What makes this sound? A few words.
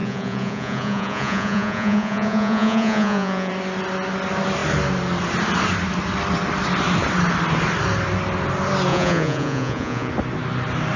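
car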